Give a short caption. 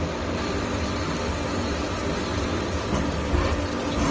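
CNC lathe threading the muzzle of a Ruger 10/22 barrel, with its spindle running and coolant spraying steadily onto the cut.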